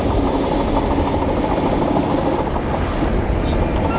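Shantui crawler bulldozer running steadily under load as it pushes dirt and rock with its blade, the diesel engine working and the steel tracks clattering.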